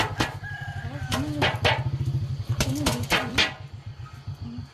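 Chickens clucking, with a rooster crowing, over a string of sharp knocks in the first half and a low steady hum.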